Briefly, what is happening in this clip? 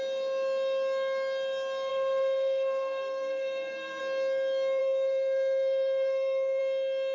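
American Signal T-135 rotating outdoor warning siren sounding a steady single-tone test alert. Its one unbroken pitch swells and fades as the horn turns toward and away.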